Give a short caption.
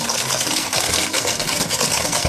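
Wire balloon whisk beating eggs and sugar in a stainless steel mixing bowl: a rapid, steady clatter of wire strokes against the metal bowl.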